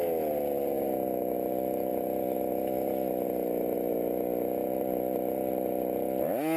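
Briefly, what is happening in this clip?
Small two-stroke gas engine of a Losi 5ive-T 1/5-scale RC truck, a Rovan 30.5cc, revving under throttle.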